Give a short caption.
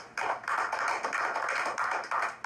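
Small audience applauding briefly after a poem.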